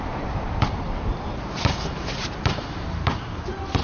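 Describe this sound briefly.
Basketball dribbled on an outdoor hard court.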